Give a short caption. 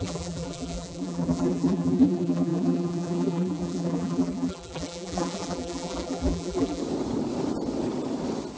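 Snowboard scraping and rumbling over firm groomed snow through a series of linked turns.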